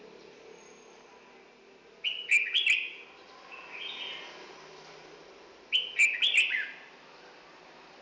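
Small songbird singing: two short loud phrases of quick, sharp whistled notes that drop in pitch, about two and a half seconds in and again about five and a half seconds in, with a softer phrase between them.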